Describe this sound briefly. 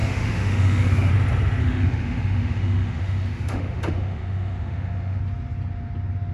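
Chichibu Railway Deki 108 electric locomotive and its 12-series coaches running past with a heavy rumble and repeated clacks of wheels on the rails. The sound swells.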